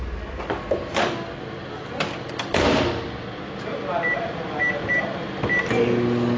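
Built-in microwave oven: four short keypad beeps, then the oven starts up with a steady low hum about five and a half seconds in. A sharp knock comes about two and a half seconds in, before the beeps.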